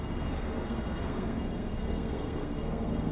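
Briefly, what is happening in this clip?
Street traffic at a city junction: car and van engines running and passing, with people talking nearby.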